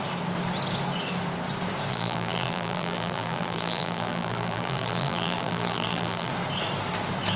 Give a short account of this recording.
Homo Si Teć 2010, international half marathon and other ppls race discipline